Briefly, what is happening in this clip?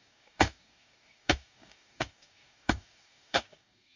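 Chopping.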